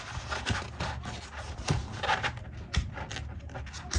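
Pages of a paper colouring book being leafed through: soft rustling, broken by a few sharp clicks, the loudest near the end.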